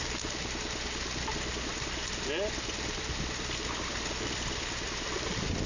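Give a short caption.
Steady low rumble of open-air ambience on a small inflatable boat at sea.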